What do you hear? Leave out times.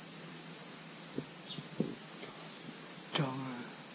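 Insects droning steadily in forest, a constant high buzz at two pitches.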